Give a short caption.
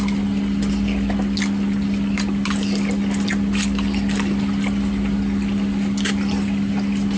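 A person chewing a mouthful of pasta, with faint scattered clicks of a fork against a plate, over a steady low hum.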